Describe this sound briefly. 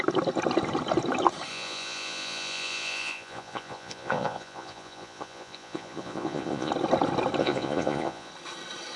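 Scuba diver breathing through a regulator, heard underwater.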